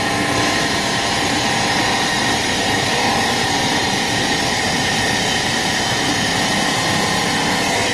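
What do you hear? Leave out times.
Diamond circular saw blades of an automatic stone profiling machine cutting stone under water spray: a loud, steady grinding whine with a high sustained tone over the motor's run.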